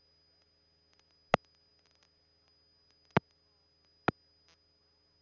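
Aircraft radio feed almost silent between transmissions, with a faint steady electrical hum, broken by three sharp clicks about one and a half, three and a half and four and a half seconds in.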